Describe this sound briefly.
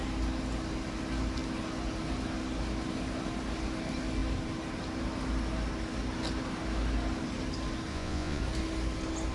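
Steady machine hum with a low rumble underneath and a constant tone, plus a few faint clicks.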